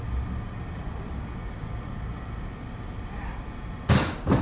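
Steady low background rumble, then two loud bangs in quick succession near the end, about half a second apart.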